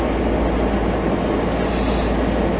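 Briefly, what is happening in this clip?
Steady low background rumble, with a few faint clicks of hard plastic toy parts being moved and fitted by hand.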